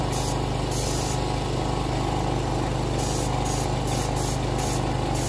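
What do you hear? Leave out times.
Compressed-air paint spray gun hissing in short spurts, on and off, as paint is sprayed, over the steady running of a small petrol generator powering the air compressor.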